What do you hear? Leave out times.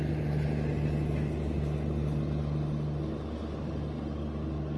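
Indian Railways passenger train's coaches rolling past over a railway bridge.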